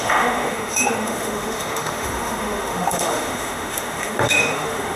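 Glass soju bottle being handled and poured, liquid trickling, with a light glassy clink about a second in and a louder, ringing glass knock near the end as the bottle goes back down on the table.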